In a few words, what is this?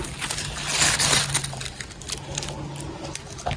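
rustling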